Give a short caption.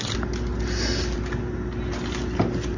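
Frozen shami kebabs being handled and dropped into a plastic zip-lock bag: scattered light knocks and rustles.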